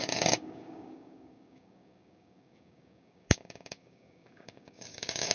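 High-voltage arc from a small ferrite high-voltage transformer crackling in two short, dense bursts of about half a second each, one near the start and one about five seconds in. A single sharp snap with a few small clicks comes about three and a half seconds in.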